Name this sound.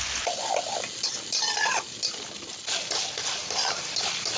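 wok frying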